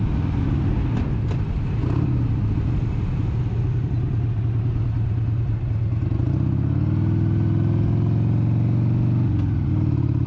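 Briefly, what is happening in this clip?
1996 Harley-Davidson XLH883 Sportster's 883 cc Evolution V-twin running under way.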